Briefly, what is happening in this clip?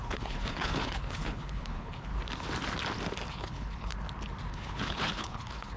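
Paper bag crinkling and rustling in the hand in repeated bursts as food is shaken out of it.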